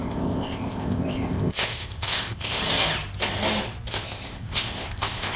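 A run of irregular rustles, clicks and clatter from hands working on the car's front end and a person getting down onto a floor blanket.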